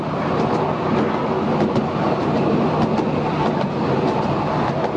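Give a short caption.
Miniature railway train running steadily along the track, wheels rattling on the rails, heard from an open passenger carriage.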